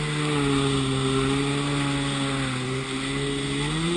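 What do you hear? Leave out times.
Yamaha WaveBlaster 701 jet ski's two-stroke engine running at a steady cruising pitch.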